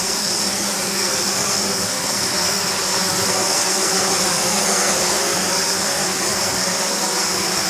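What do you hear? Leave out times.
Four small quadcopter drones flying together, their spinning propellers making a steady, high-pitched buzz.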